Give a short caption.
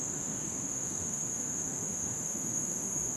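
Insects droning steadily in one unbroken high-pitched band, over a faint, even low rush from a stream flowing into the river.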